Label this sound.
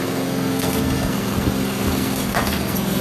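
pigeon wings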